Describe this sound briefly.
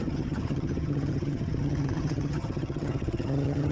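Dirt bike engine running at low, uneven revs, rising and falling with the throttle as the bike crawls over rocks, with a few knocks and clatters from the rough ground.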